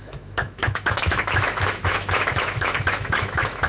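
A group of people clapping their hands, starting about half a second in as a dense patter of claps.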